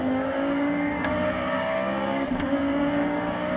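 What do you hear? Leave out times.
Audi R8 LMS race car's V10 engine heard from inside the car under full acceleration, the pitch climbing through each gear and dropping back at four quick upshifts, from third to seventh gear.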